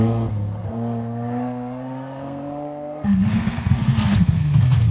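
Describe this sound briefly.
Rally car engines at hard throttle, several cars one after another: the engine note climbs and drops again and again with gear changes and lifts.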